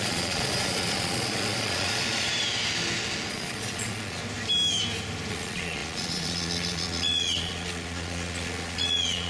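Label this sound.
propane torch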